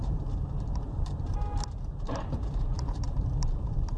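Road and engine noise inside a moving car's cabin, picked up by a dashcam: a steady low rumble with scattered light clicks and rattles.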